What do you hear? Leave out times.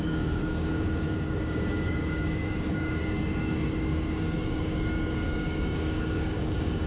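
Boeing 747-200F jet engines starting: engines 3 and 4 spooling up under a steady loud jet noise.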